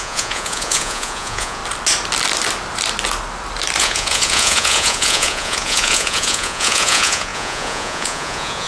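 Clear plastic zip-lock bag crinkling as it is handled, in irregular bursts that stop about seven seconds in.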